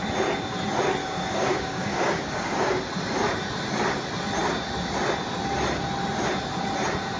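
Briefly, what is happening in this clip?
GUR-iS PSR-900 polyethylene bag-making machine running.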